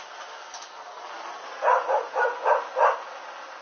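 A dog barking five times in quick succession, starting about two seconds in, over a steady background hiss.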